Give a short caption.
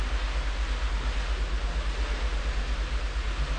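Cruise ship's stern running under way.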